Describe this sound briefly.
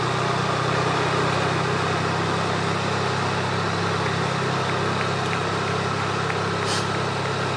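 Motor vehicle engine running steadily at low revs, pacing slowly alongside a climbing cyclist, with an even hum that does not change.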